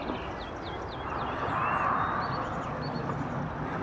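Small songbirds calling and singing: a scatter of short whistled and chirping notes over a soft rushing background that swells and fades about halfway through.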